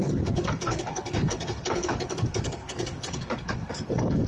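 Miniature railway carriages running along the track: a steady rumble of wheels on the rails with many irregular clicks and rattles.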